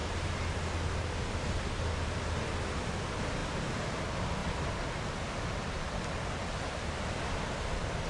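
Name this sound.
ocean surf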